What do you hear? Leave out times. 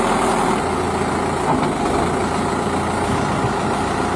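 Vehicle engine running steadily at idle, with no change in speed.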